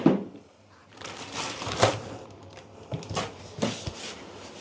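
A cardboard packing panel being pulled away from a plastic-wrapped espresso machine: irregular rustling and scraping of cardboard and plastic film, with a few short knocks.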